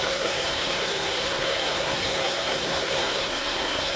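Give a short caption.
Ford Duratec HE four-cylinder petrol engine idling steadily under an open bonnet. The engine has a misfire that was traced to a failed HT ignition lead.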